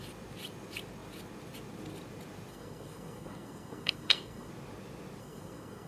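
Glass nail polish bottle handled and its screw cap twisted open: a few light clicks, then two sharp clicks close together about four seconds in.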